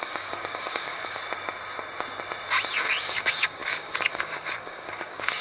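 Gas brazing torch hissing steadily, with fine crackling, as it brazes a copper capillary tube into a refrigerator's filter drier. From about two and a half seconds in, birds chirp in quick high notes over it.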